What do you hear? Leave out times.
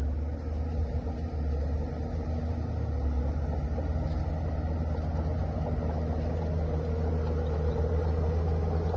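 Komatsu D41P crawler bulldozer's diesel engine running steadily as the machine works.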